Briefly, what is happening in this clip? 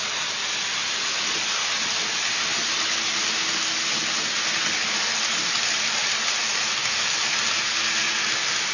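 N-gauge model train running on the layout's track.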